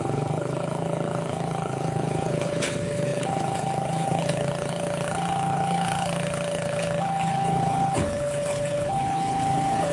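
Railway level-crossing warning alarm sounding a two-tone high-low signal, each tone held about a second, meaning the crossing is closing for an approaching train. A motorcycle engine runs underneath.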